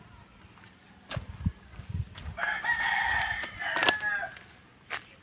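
A rooster crowing once, a call of about two seconds that drops in pitch at its end. A few low thumps come just before it.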